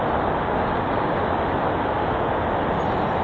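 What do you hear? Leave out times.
Motorcycle riding a rough off-road mountain track.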